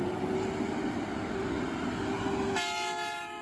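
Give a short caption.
Mack LR-series garbage truck's diesel engine running and revving up as the truck pulls away, with a slow rising and falling whine.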